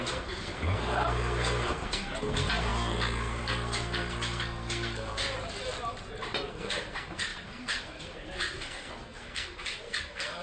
Souk Haddadine, Marrakesch, Marokko - metal workers, ambience
blacksmith at work in the Haddadine (metalworkers) souk. the location is guessed, it's almost impossible (and a nice experience) to find the exact position within this labyrinth of markets and narrow streets.
(Sony PCM D50, OKM2)